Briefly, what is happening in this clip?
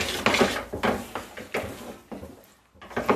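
A spoon scraping and stirring around a stainless-steel kadhai, turning chopped nuts and seeds through sticky melted jaggery, in repeated strokes broken by two short pauses.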